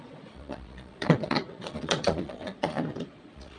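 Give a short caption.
Hands working insulated wire through plastic junction boxes and PVC wiring channel on a wooden board: irregular clusters of knocks, clicks and scraping as the wire and plastic parts are pushed and pulled.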